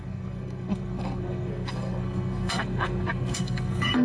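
An engine idling steadily, with a few short metallic clinks from the crane hook and rigging being handled near the end.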